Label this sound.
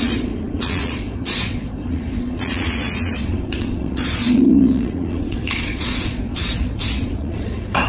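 spray paint can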